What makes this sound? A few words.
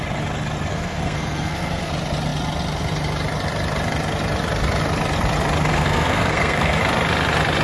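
truck engine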